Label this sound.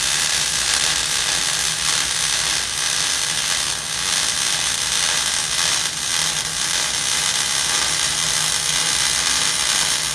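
welding arc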